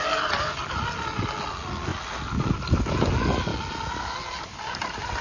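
Element RC Enduro Ecto rock crawler's electric motor and gear drivetrain whining as it crawls slowly over the obstacle, its pitch wavering with the throttle. Low buffeting of wind on the microphone comes and goes, strongest about two and a half seconds in.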